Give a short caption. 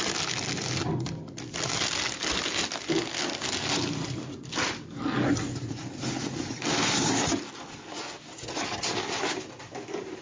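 Plastic packaging bags and wrap crinkling and rustling in hands while a boxed computer monitor is unpacked.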